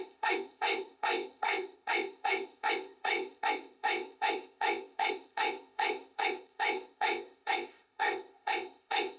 Sound effects > Human sounds and actions
Alien - Cheer 10 Ay
Alien / Weird / Other worldly or fake-culture like applauses. I should have stuck to one kind of either bops or chicks or "ayayayay" rather than making multiple different kinds, the result would have been more convincing. Also only 13 different takes is a little cheesy. I find those applause type things need around 20-30. A series of me recording multiple takes in a medium sized bedroom to fake a crowd. Clapping/talking and more original applause types, at different positions in the room. Recorded with a Rode NT5 XY pair (next to the wall) and a Tascam FR-AV2. Kind of cringe by itself and unprocessed. But with multiple takes mixed it can fake a crowd. You will find most of the takes in the pack.
original, solo-crowd, person, experimental, individual, NT5, XY, weird, applause, single, Alien, alternate, Tascam, indoor, Rode, FR-AV2